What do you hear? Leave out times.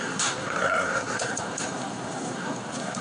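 Plastic connector plugs of a coil pack wiring loom being pushed onto the RB25DET's ignition coil packs.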